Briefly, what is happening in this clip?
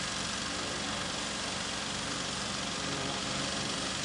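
Heavy brush fire truck's engine running steadily.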